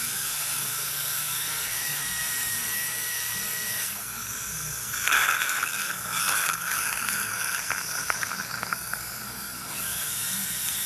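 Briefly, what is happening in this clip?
Dental handpiece running a yellow extra-fine Spacefile for interproximal enamel stripping on the lower front teeth: a steady high whine over a hiss, its pitch shifting a few times.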